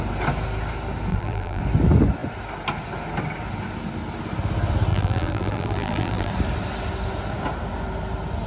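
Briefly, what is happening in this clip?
Sumitomo S265 long-reach excavator's diesel engine running steadily as the hydraulic arm digs mud from the river and swings the bucket back to the bank.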